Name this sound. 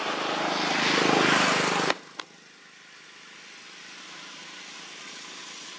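engine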